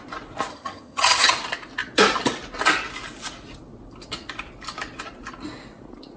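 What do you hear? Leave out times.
Hot Wheels blister pack being opened, its plastic and card crackling and clicking in irregular bursts.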